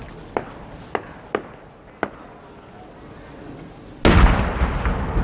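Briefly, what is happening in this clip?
Aerial fireworks: a few short sharp pops.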